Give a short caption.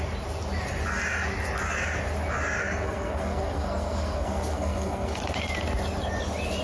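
Crows cawing in runs of harsh calls.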